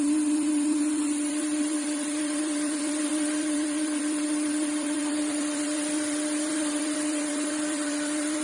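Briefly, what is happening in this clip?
Spindle of a 5-axis CNC router running with a steady, unchanging whine and a hiss above it, as the cutter works a block held in a chuck.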